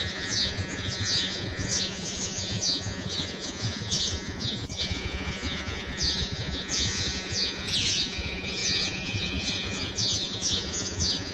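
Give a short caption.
Birdsong: many quick high chirps, with a few short trills, over a faint steady hiss.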